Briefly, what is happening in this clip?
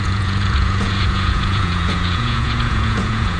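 Motorbike engine running while riding, its low hum shifting up and down in pitch a few times, over a steady rush of wind and road noise.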